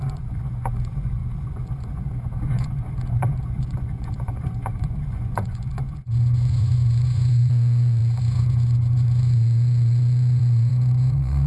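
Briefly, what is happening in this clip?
Off-road vehicle engine running under load on a rough trail, its pitch rising and falling with the throttle.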